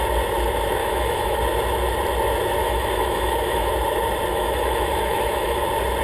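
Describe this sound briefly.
Steady drone of an aircraft's engine and propeller heard inside the cockpit.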